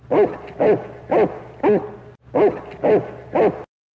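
A dog barking seven times, in a run of four and then a run of three, about half a second apart, over a faint low hum.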